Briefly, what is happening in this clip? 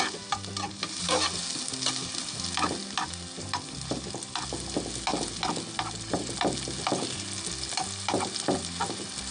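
Sliced onions sizzling in oil in a stainless steel pan, stirred with a metal spoon that clicks and scrapes against the pan many times.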